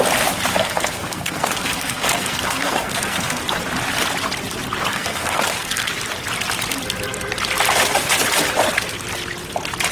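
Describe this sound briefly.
Live fish thrashing and splashing in the shallow water of a drawn-in net as they are lifted out by hand, with water trickling and sloshing; several louder splashes come and go.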